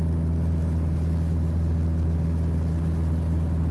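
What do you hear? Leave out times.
Steady drone of a high-wing light aircraft's engine and propeller heard from inside the cabin in cruise, a deep even hum that holds one pitch throughout.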